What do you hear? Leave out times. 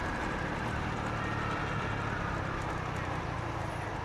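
Honda motorcycle engine running steadily on the move, with road and wind noise, its note rising and falling gently with the throttle.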